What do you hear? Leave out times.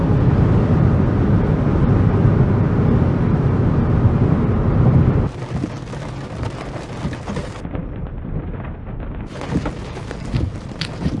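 Heavy rain falling, with drops ticking against the glass.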